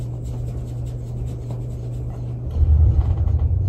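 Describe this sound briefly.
A steady low hum with faint scratchy rustling.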